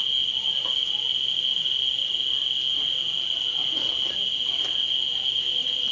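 Crickets chirring in one continuous high-pitched trill, with a few faint clinks of a spoon against a plate.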